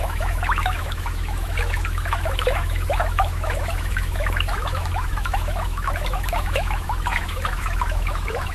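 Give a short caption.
Shallow water lapping and trickling at the shore: a constant patter of small bubbling plinks over a steady low rumble.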